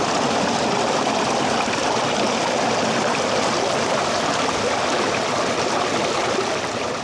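Small forest stream running and trickling through fallen branches and debris, a steady rushing water sound that eases slightly near the end.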